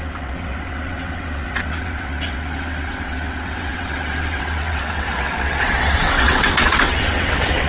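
A vehicle engine idling steadily with a low hum. About five and a half seconds in, a van drives past close by and the sound swells for a second or two.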